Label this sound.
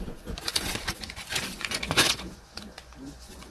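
food packaging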